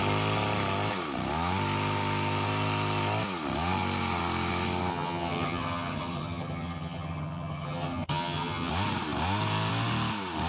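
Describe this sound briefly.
Jonsereds 1020 chainsaw's two-stroke engine running and cutting wood, revving up and dropping back again and again, with stretches at a lower, steadier pitch under load.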